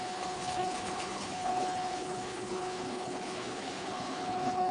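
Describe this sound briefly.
WPC plastic profile extrusion line running: a steady machinery drone of motors and fans.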